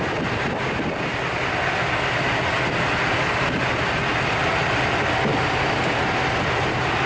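Diesel engine running steadily as a low hum, with wind buffeting the microphone.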